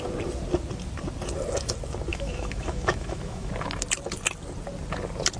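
Close-up chewing and wet mouth clicks of a person eating soft stir-fried food, many short sharp clicks scattered throughout, over a steady low rumble.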